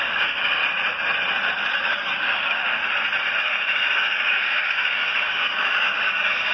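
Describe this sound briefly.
Steady hissy noise of an old film's soundtrack playing through a laptop's small speaker, with no distinct event standing out.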